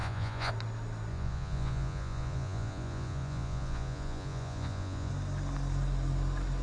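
BMW M6 driving slowly, heard from inside the cabin: a steady low engine and road rumble. Two brief sharp sounds stand out about half a second and half a second in.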